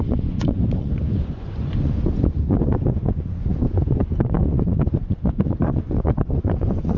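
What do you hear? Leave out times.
Wind buffeting the action-camera microphone over choppy open water, a steady low rumble with crackling gusts, with water lapping around the boat.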